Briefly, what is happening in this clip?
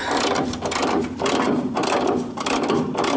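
Ratchet wrench with a hex bit clicking in quick irregular runs as it turns open the stem of a heat pump's brass service (king) valve.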